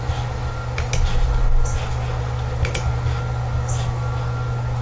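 Computer mouse clicks, a few single sharp clicks about two seconds apart, over a steady low hum.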